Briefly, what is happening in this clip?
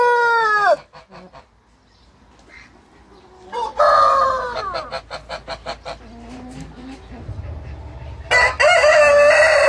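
Brahma roosters crowing one after another.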